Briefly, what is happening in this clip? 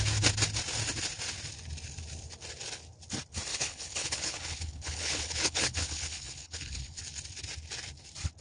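Thin plastic bags and cling film crinkling and rustling in the hands as salmon steaks are handled and bagged.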